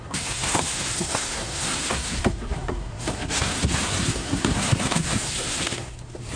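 Plastic trash bags and cardboard boxes rustling and crinkling close to the microphone as they are shifted about, with small crackles, over a steady low hum.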